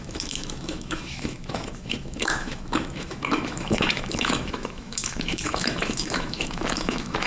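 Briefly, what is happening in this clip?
Close-miked biting and chewing of chocolate desserts and tiramisu, with many irregular sharp crunches and crackles.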